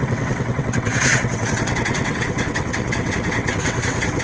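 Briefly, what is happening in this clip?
A construction machine's engine runs steadily.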